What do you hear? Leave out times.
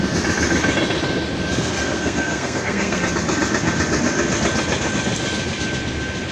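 A BNSF coal train's open-top coal cars roll steadily past, with wheels clattering over the rail joints in a continuous rumble. A thin, steady high-pitched tone runs underneath throughout.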